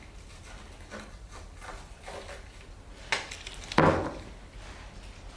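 Handling sounds: faint rustling of a disposable PPE coverall and micropore paper tape, a sharp click a little over three seconds in, then a knock about four seconds in as the roll of micropore tape is set down on a wooden table.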